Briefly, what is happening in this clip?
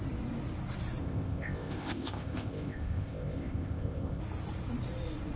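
Steady low background hum with a few faint clicks as metal tweezers dig cuttings out of a tray of granular rooting medium.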